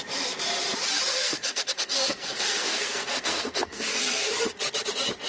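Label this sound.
CNC spindle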